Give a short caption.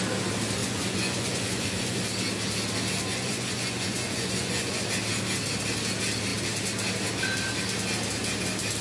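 Flux-cored arc welding (FCAW): the wire-fed arc crackles and sizzles steadily without a break, over a steady low hum.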